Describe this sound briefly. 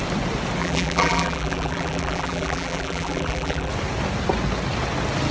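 A metal scoop clicking and scraping against a metal multi-well cake pan as small coconut cakes are lifted and turned, in scattered sharp clicks, over the steady rumble of passing road traffic.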